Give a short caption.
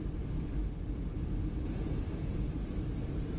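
Jet airliner in flight heard from inside the cabin: a steady low rumble of the turbofan engines and airflow, with no change in pitch.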